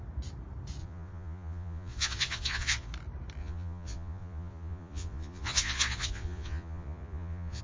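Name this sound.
spray can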